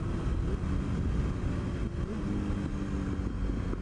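Honda CBR954RR Fireblade's inline-four engine running at riding speed through a curve, its note shifting a little about halfway through, under heavy wind rumble on the microphone.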